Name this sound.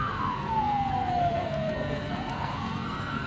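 siren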